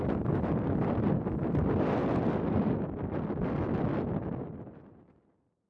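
Strong blizzard wind blowing over the microphone, a steady rushing noise that fades out to silence near the end.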